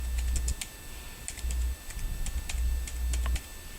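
Computer keyboard typing: a run of faint, irregularly spaced key clicks as a short phrase is typed, over a low rumble that comes and goes.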